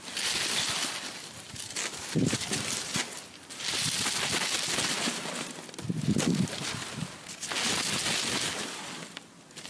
I simply moved around with the pinwheel and recorded it
pinwheel, Paper, wind